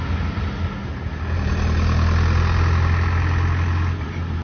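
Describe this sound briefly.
Heavy trucks' engines running with a deep, steady hum that swells and eases.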